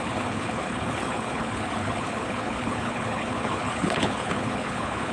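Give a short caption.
Mobile truck crane's diesel engine running steadily while it holds a steel rafter in place.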